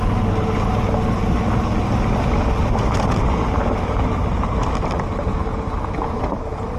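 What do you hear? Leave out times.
Motorcycle engine running steadily while riding on a gravel road, heard from on board the bike with wind noise over the microphone.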